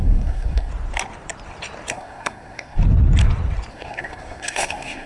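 Small cardboard and plastic packaging being handled and opened: scattered light clicks and crinkles as a battery box is pulled open. Two louder low rumbles come about one second and about three seconds in.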